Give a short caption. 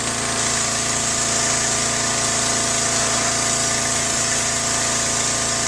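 Troy-Bilt 2700 PSI gas pressure washer running steadily, with the hiss of its high-pressure water jet spraying onto a concrete bench.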